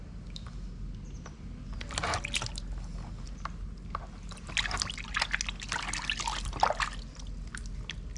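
Water splashing and trickling in a plastic basin as hands scoop and rub water over a baby monkey being bathed. There is a short bout of splashing about two seconds in and a longer one from about five to seven seconds.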